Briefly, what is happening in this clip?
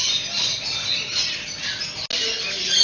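A crowd of pet parrots and small birds chattering and squawking nonstop, a dense mix of chirps and screeches with frequent short louder calls.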